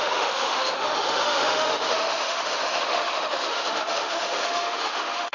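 Soviet T-55 tank driving past, its V12 diesel engine running loud with the steel tracks clattering. The sound drops out for an instant about five and a half seconds in.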